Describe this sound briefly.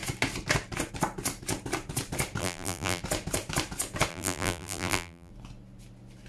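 A deck of tarot cards being shuffled by hand.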